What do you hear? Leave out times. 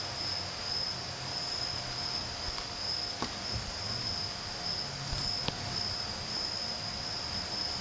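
Steady high-pitched trilling of crickets.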